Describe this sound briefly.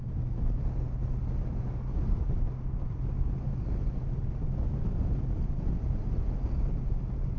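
Wind buffeting the microphone over the steady running of a 2014 Honda Valkyrie's flat-six engine cruising at highway speed, a dense low rumble with an even engine drone underneath.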